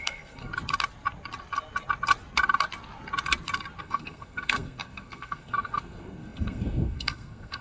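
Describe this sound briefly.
A ridden bicycle rattling and clicking over the road, with a fast run of sharp ticks and jingles and a repeating high-pitched squeak in short pulses. A few low rumbles of wind hit the microphone.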